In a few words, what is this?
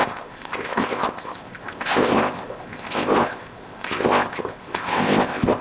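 lake waves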